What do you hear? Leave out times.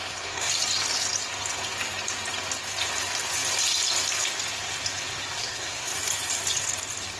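Battered cauliflower florets deep-frying in hot oil in a metal kadai.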